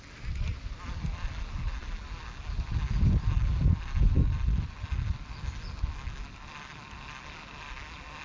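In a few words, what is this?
insects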